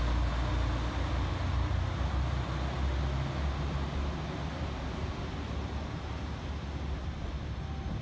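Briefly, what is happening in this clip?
Diesel limited-express railcars pulling out of the station, their engines running with a deep, steady rumble.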